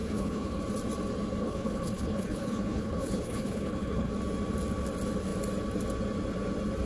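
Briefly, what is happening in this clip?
Steady background hum with a thin high tone throughout, from a fan or appliance in the room. Against it, a few faint light clicks from jewelry pliers working a stiff jump ring.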